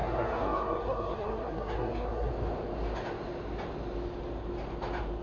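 Toronto subway train running through a station and into the tunnel: a steady rumble of wheels on rail, with a faint falling whine early on, a steady hum that comes in about half a second in, and a few short clicks midway.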